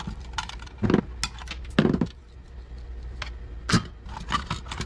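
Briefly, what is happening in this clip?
Hand tools and plastic parts clicking, knocking and clattering as a Keurig coffee machine is dismantled, over a steady low hum.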